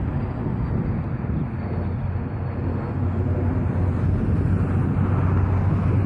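Jet engines of a small business jet climbing away overhead: a steady rumbling roar that grows a little louder over the last few seconds.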